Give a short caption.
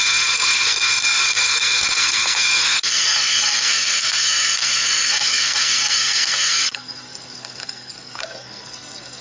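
A workshop machine's motor running steadily with a high whine and hiss, under scattered knocks and clicks of plywood parts being handled.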